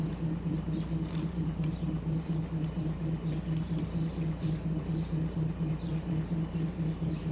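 Malaxa DMU's diesel engine running steadily, a low hum that pulses evenly several times a second.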